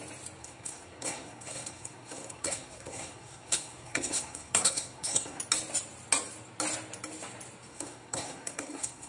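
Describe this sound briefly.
Metal spatula scraping and clinking against a steel kadhai while ground makhana (fox nuts) is stirred and roasted.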